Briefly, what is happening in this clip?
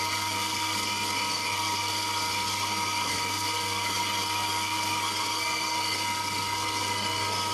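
Metal lathe running under a facing cut across a cast aluminium casting, a steady whine of several held tones with a hiss on top.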